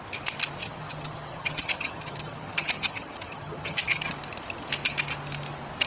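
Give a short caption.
Ratchet handle working a drop-pin fence wire strainer.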